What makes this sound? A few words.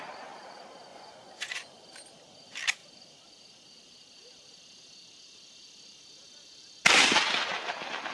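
rifle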